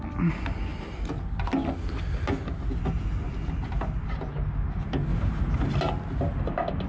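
Scattered light clicks and knocks of hand work on a small engine, parts and a hose being handled and pushed into place, over a low steady hum.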